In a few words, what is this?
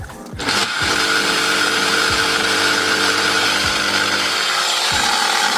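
electric drill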